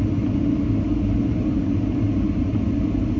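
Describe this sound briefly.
Steady low roar of engine and airflow noise heard inside the cabin of a jet airliner on its descent. A faint high whine comes and goes, and there are a few faint clicks.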